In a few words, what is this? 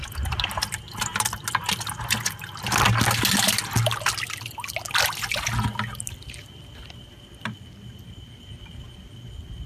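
water splash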